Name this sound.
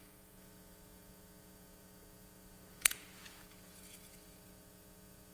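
lighter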